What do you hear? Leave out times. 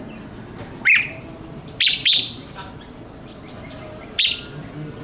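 Red-whiskered bulbul calling: six short, sharp notes at irregular intervals.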